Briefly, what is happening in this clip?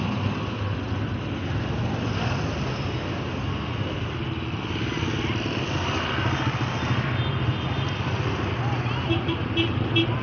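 Busy market street: motorcycle and minibus engines running under people talking.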